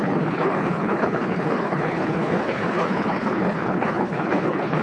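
Freight train rolling across a tall steel trestle viaduct: the wheels on the rails and the steel structure make a steady, unbroken rolling noise.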